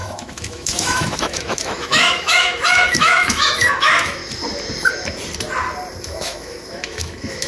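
Yorkshire terrier puppies yipping and whining as they play, with a quick run of short high yips about one and a half seconds in. Scuffling and handling clicks sound around them.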